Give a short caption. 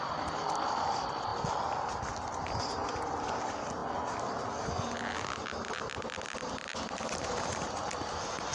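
Crackling, scraping handling noise and footsteps from someone walking with a handheld phone.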